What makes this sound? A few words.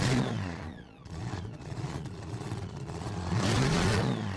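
car engine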